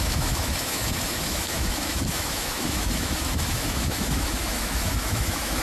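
Waterfall rushing: a steady roar of falling water, with irregular low rumbling beneath it.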